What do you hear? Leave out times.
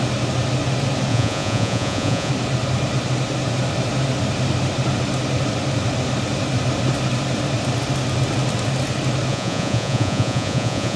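A steady low mechanical hum, like a kitchen appliance's fan, over the bubbling of tinola chicken and chayote soup at a rolling boil in a deep pan.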